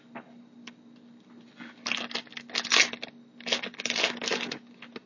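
Plastic wrapper of a trading card pack crinkling and tearing as it is opened by hand, in two bursts about one and a half and three and a half seconds in, after a few light clicks.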